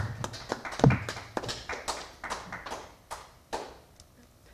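Sparse applause from a small audience, irregular claps that thin out and stop about four seconds in.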